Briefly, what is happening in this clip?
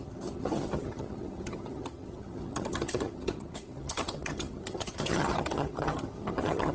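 Plastic bag of dry puppy food being torn open and handled, crinkling and crackling in irregular bursts.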